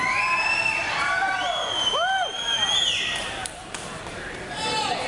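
Concert crowd cheering between songs, with high whoops and whistles sliding up and down over the din.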